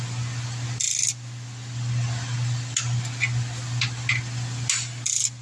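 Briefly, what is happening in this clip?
Torque wrench tightening the rocker arm bolts on a 5.7 Hemi: scattered sharp clicks and short bursts of ratcheting as it moves from bolt to bolt, over a steady low hum.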